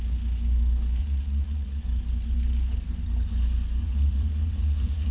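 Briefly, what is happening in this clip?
Twin Yanmar diesel engines of a 1988 Chris Craft 315 Convertible running at low speed while the boat backs into its slip: a steady, deep rumble that wavers slightly in level.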